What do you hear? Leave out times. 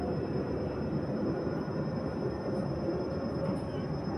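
Inside a moving passenger train: steady rumble and rail noise, with a thin whine that slowly rises in pitch throughout.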